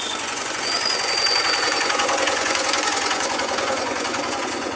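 A small motor-vehicle engine running close by, with a fine rapid pulsing; it grows louder about a second in and then slowly fades, as a vehicle passing. A brief thin high whine is heard around the loudest moment.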